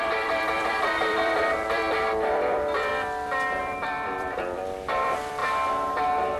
London Borough of Southwark, Greater London, UK - Jam on Thames